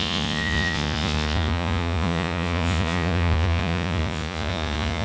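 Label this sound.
spike driver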